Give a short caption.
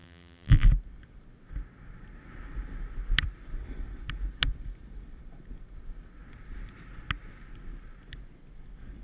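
Snowboard riding through deep powder snow: a soft hiss that swells and fades with the turns, over a low rumble of wind on the microphone. A few sharp knocks cut through.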